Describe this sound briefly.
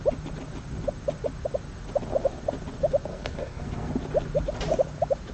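Guinea pigs chewing hay up close, a quick run of small crunching clicks, with hay and paper bedding rustling.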